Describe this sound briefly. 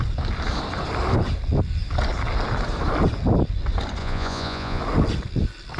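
Wind rushing over an action camera's microphone while a mountain bike rides at speed down a dirt jump line, with tyre and trail noise underneath.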